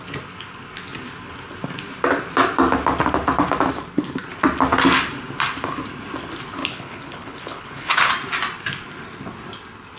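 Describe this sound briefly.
Jack Russell terriers chewing and gnawing on a chew and toys.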